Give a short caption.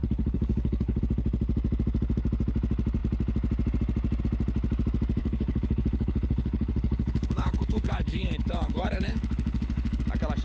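Honda trail motorcycle's single-cylinder four-stroke engine idling steadily through a Dore aftermarket exhaust, a deep idle with a crackly edge. A plastic bag held at the tailpipe rustles in the exhaust pulses.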